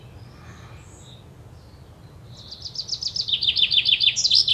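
A small bird singing: a few faint high chirps, then from about halfway a fast trill of repeated high notes that ends in a few quick falling notes.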